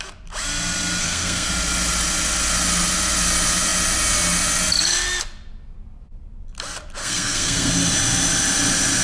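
Cordless drill boring holes into a wooden boat hull with a twist bit: a quick blip of the trigger, then a steady whine of about five seconds that stops, and after a short pause another blip and a second steady run.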